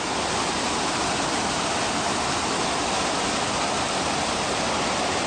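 Floodwater of a swollen creek rushing over a road and churning around a steel guardrail: a loud, steady rush of water.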